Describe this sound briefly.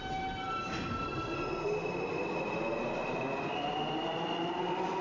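R160 subway train leaving a station: a two-note falling door chime.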